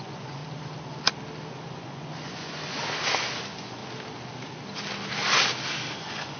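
A small campfire being lit: shredded paper-towel tinder catching under a teepee of dry sticks. There is one sharp click about a second in, then soft rustling, hissing swells as the flame takes hold.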